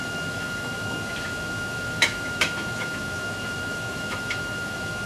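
A few light metal clinks as an aftermarket exhaust is offered up to the motorcycle's frame mounting bracket, the two sharpest about two seconds in. A steady high-pitched tone runs underneath.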